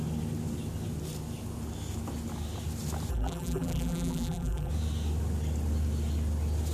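Guinea pigs giving a few short, soft high squeaks over a steady low hum.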